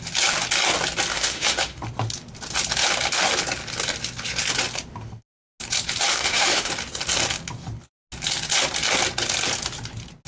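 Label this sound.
card pack wrapper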